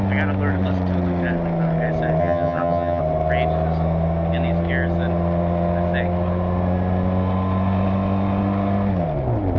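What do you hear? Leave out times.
Benelli TRK 502's parallel-twin engine and exhaust running under way at road speed.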